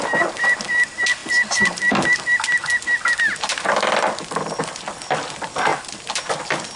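A high, steady trilling animal call, held at one pitch with an even pulse for about three seconds, over scattered small clicks and knocks, with one sharper knock a little past one and a half seconds in.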